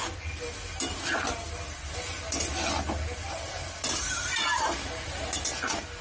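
A spatula stirring and scraping chopped wet water spinach around a metal kadai in irregular strokes, over a light sizzle from the greens steaming in the hot pan.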